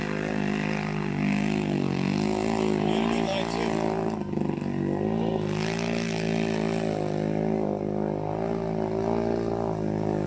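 Kawasaki Brute Force ATV engine held at high revs as it pulls through a mud bog, its pitch sagging briefly a couple of times under the load.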